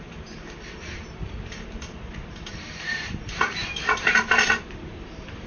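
A quick run of hard clicks and clinking clatter about two and a half seconds in, lasting under two seconds, as loose wooden sticks and tools are handled on a tiled floor; a few lighter clicks come before it.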